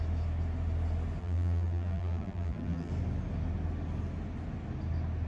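A steady low rumble, swelling a little through the middle and easing near the end.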